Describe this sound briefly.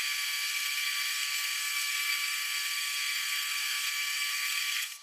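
Metal lathe running while a boring bar cuts the bore of an aluminium workpiece.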